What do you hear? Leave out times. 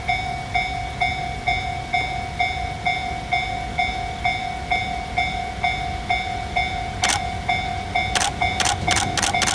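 Level-crossing bell ringing in a steady, even rhythm.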